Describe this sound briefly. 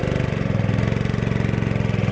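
Small boat's motor running steadily with an even, fast pulse.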